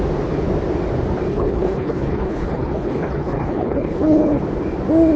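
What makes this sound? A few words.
wind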